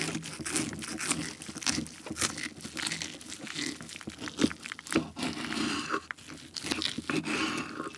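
Knife sawing into a roasted pork hock (Schweinshaxe): the crisp skin crackles and crunches under the blade as the meat tears apart, in a dense run of irregular crackles.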